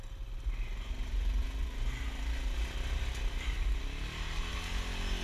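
Single-cylinder four-stroke ATV engine running under the rider. Its pitch rises over a few seconds from a little after the start, then holds steady near the end.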